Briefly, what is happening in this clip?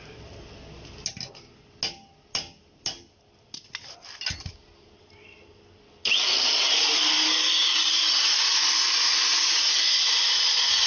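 Clinks and taps as the metal seat frame is handled.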